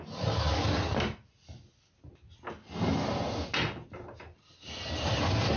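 Wooden folding clothes-drying rack being handled and moved: wooden slats rubbing and knocking, with a sharp wooden clack about a second in and another near four seconds. About five seconds in, a louder steady rushing noise starts.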